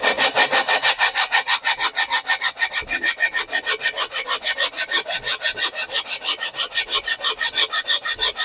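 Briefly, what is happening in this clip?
Gritty metal-on-metal scraping of a 96 mm cylinder jug being twisted back and forth against the cylinder head of a 1976 Porsche 912E Type 4 engine with grinding compound between them, lapping the two sealing surfaces together. A few slower scrapes come first.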